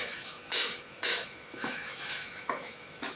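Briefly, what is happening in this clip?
Sharp, irregular clicks and knocks of a utensil against a mixing bowl while thick semolina batter is scraped out into a baking plate.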